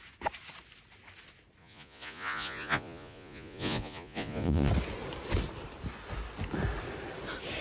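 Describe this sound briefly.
Dry leaf litter and twigs crackling and crunching underfoot on a forest floor, in irregular clusters of sharp snaps.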